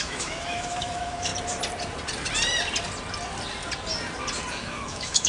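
Small birds chirping around a garden birdhouse: scattered short, high chirps, with one clearer call about halfway through.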